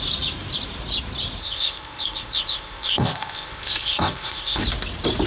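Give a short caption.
Small birds chirping in farmland.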